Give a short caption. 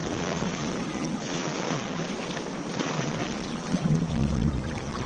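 Wind buffeting the microphone over open water, with small waves lapping and a few light splashes.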